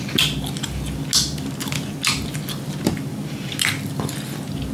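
Eating rotisserie chicken by hand: pulling meat off the bones and chewing, with five short, sharp smacking clicks about a second apart.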